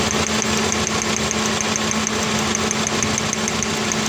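Taxi's engine idling steadily, with a quick, even ticking about six times a second. One of its ignition coils is getting no power, which the mechanic takes for the fault behind the check-engine light and the car's lack of pull.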